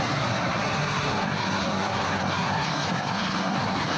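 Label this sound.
tractor engine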